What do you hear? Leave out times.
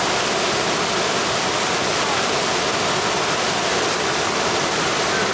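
Jägala waterfall: a steady rush of water pouring over its limestone ledge and splashing into the foaming pool below.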